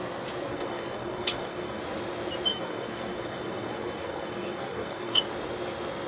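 An Allen wrench working a bolt out of a metal enclosure panel, with three small clicks spread a second or more apart. Under them runs a steady low hum of equipment.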